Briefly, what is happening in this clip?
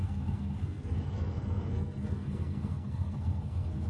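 Cammed Chevrolet C6 Corvette V8 idling with a steady low rumble from its exhaust, the sound of an aftermarket camshaft.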